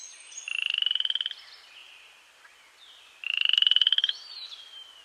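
Cricket frog calling twice, each call a rapid pulsed trill lasting about a second.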